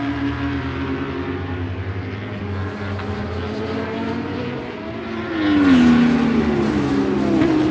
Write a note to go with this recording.
British Superbikes 2005 ... Superbikes ... FP2 contd ... one point stereo mic to minidisk ...